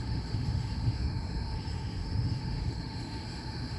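Night insects, crickets, trilling steadily in a high chorus, with a faint higher chirp repeating about three times a second and a low, uneven noise underneath.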